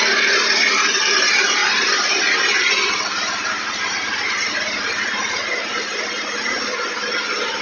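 Husqvarna Vitpilen 250's single-cylinder engine idling steadily with a busy mechanical rattle while warming up after a cold start. The sound dips slightly in level about three seconds in.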